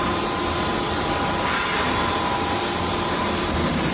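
CNC milling machine cutting, with coolant spraying at the cutter: a steady hiss over a faint steady whine. It swells briefly about two seconds in and again near the end.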